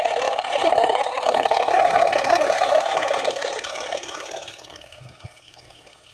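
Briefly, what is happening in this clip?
Scroll saw running, its fine reciprocating blade cutting through thin wood, a steady buzzing rattle.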